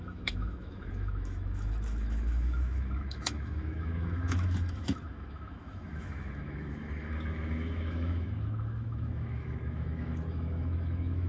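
Low motor-vehicle engine rumble that swells and eases a few times. A few light clicks sound over it, about half a second in and again around three and a half and five seconds.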